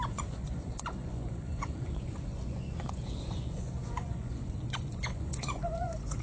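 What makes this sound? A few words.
monkey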